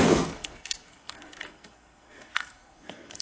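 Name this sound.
utility knife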